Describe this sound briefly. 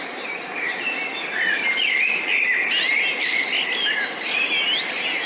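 Songbirds chirping and singing together over a steady background hiss.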